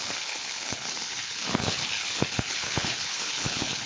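Crushed garlic, shallots and thuthuvalai leaves sizzling in hot oil in an iron kadai as they are stirred on high flame: a steady high hiss with a scatter of sharp clicks.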